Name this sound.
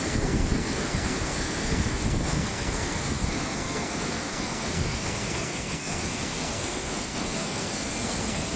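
waterfall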